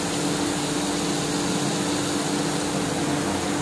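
Hot oil in a steel kadai sizzling steadily as balls of eggless maida cake dough deep-fry, with a steady low hum underneath.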